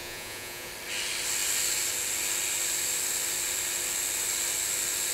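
Hot air rework station blowing a steady hiss with a thin high whistle in it, starting about half a second in, as a small surface-mount capacitor on a phone logic board is heated to reflow its solder.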